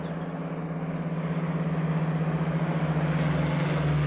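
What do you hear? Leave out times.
Hawker Hurricane Mk I and Supermarine Spitfire Mk V flying past together, their Rolls-Royce Merlin V12 engines droning.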